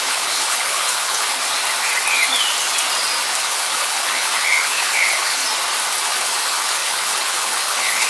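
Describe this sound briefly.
Steady rain falling, an even hiss.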